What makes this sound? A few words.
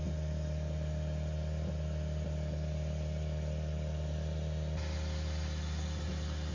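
car engine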